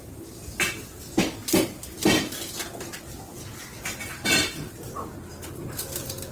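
Several short, sharp clicks and knocks, the loudest about two seconds in, with a last one about four seconds in, against a quiet background.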